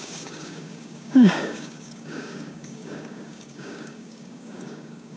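A man's short grunt of effort, falling in pitch, about a second in, amid quiet breathing and the rustle of leaves.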